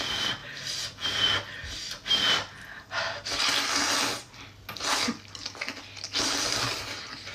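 Noodles being slurped from a spicy soup: a series of loud, airy sucking slurps, the first few ending in a short high whistling squeak.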